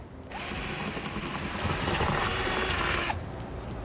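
Cordless drill boring a pilot hole out to 3/8 inch in steel door sheet metal, running for about three seconds from about half a second in, then stopping.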